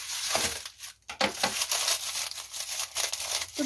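Blue plastic poly mailer bag crinkling as it is picked up and handled, in irregular bursts with a short pause about a second in.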